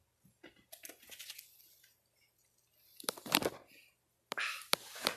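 Crackling, rustling noises in three bursts, the loudest about three and a half seconds in: a pet monkey's hands picking and rubbing through a person's hair close to the microphone.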